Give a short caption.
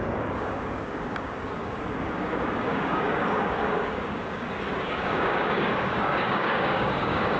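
Boeing 787 twin-engine jetliner flying a low pass.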